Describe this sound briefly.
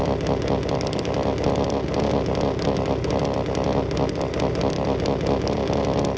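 Junior dragster's single-cylinder engine idling steadily at close range, with quick, even firing pulses.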